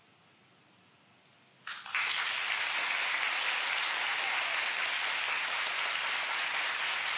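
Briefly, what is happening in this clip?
A short hush.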